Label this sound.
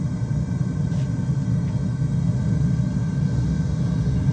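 furnace burner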